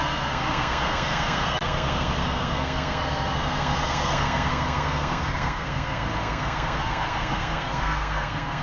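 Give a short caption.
Volvo FM4 truck's diesel engine running steadily, with a low, even hum and road noise.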